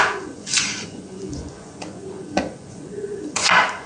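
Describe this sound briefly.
Knife cutting through a red onion and striking a bamboo cutting board: about six sharp chops at an irregular pace.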